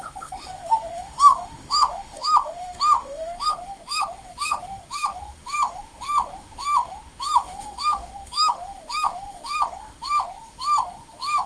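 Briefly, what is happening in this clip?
A Sivas dove (Sivas kumrusu) calling.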